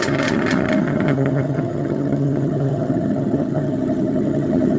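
Ford Mustang Cobra's supercharged 4.6-litre DOHC V8, with a catless exhaust and bullet mufflers, settling to a loud steady idle right after a rev. A few sharp crackles come in the first second.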